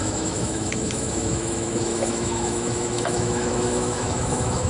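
Crickets chirping in a steady, fast-pulsing high trill, over a low rumble, with one sharp click a little over three seconds in.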